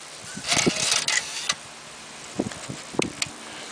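Car dashboard CD player taking in a disc pushed into its slot: a short run of clicks and clatters from the loading mechanism, then a second group of clicks near three seconds in.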